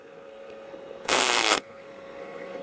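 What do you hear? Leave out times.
MIG welder laying a series of short tack welds on sheet steel.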